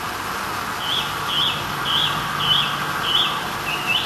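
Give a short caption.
A bird calling.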